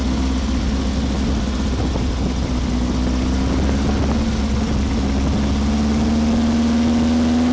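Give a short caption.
VW-based off-road buggy's engine pulling under throttle.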